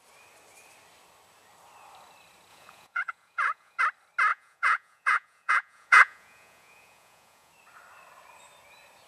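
A series of eight loud turkey yelps about 0.4 s apart, each note dropping sharply in pitch, the last one the loudest. Faint songbirds chirp before and after the series.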